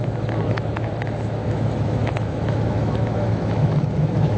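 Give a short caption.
Steady low drone of a moving road vehicle, with engine and tyre noise heard from inside it, and a few faint clicks.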